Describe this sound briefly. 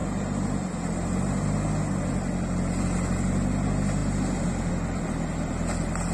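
A JCB 3CX backhoe loader's diesel engine runs steadily under load as the machine drives through shallow river water, with the water churning around its wheels and bucket.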